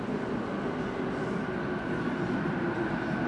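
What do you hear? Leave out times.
Sotetsu 12000-series electric train pulling into the platform.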